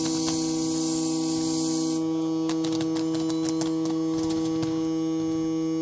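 Boat horns sounding a loud, steady held chord, one note dropping out about one and a half seconds in, with faint fireworks pops beneath; the horns cut off at the end.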